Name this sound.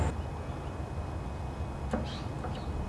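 pliers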